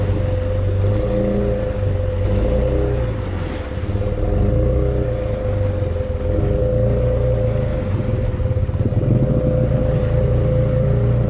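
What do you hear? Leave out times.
Honda Rubicon 500 ATV engine running under load, its revs rising and falling, with a steady high whine over it.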